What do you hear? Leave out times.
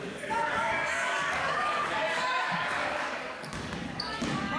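A basketball being dribbled on a hardwood gym floor during play, with the thuds echoing in a large gym, over a steady mix of spectators' voices and shouts.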